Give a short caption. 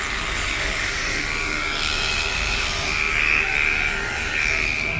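Cordless electric hair clipper buzzing steadily as it trims beard stubble on the neck and jaw, its tone wavering slightly in loudness as the blade moves over the skin.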